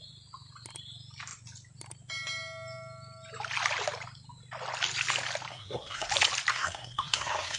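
Repeated splashing at the water's surface, starting about three and a half seconds in and growing louder, after a brief ringing tone about two seconds in.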